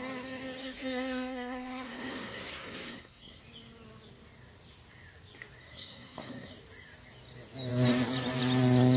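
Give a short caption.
Bees buzzing in flight at close range, honey bees and a carpenter bee.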